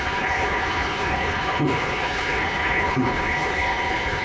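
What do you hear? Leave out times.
Electric pet hair clippers running with a steady buzz, shaving a Welsh Corgi's coat down short.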